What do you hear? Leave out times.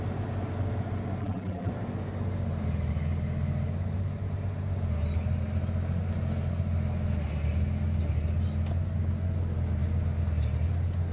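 Liebherr 964 crawler excavator's diesel engine running steadily under load as the machine tracks along, with occasional clanks from the tracks.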